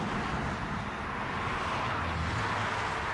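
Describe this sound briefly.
Jet airliner engine noise.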